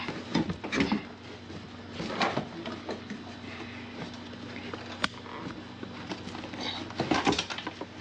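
Scuffing, rustling and knocking as the floor carpet of a Mk5 Volkswagen GTI is pulled up by hand, with a sharp click about five seconds in. A steady low hum runs underneath.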